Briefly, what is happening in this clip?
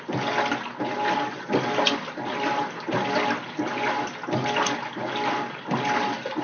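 Whirlpool WTW4800 belt-drive top-load washer agitating a full tub of water and laundry: rhythmic swishing and sloshing with each back-and-forth stroke of the agitator, over a steady hum from the machine.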